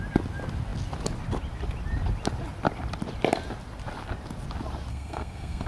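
Scattered sharp knocks and clicks at irregular intervals at cricket net practice, with a bowler's footfalls on the artificial turf as he walks back and runs in, over a steady low rumble. The loudest knock comes right at the start.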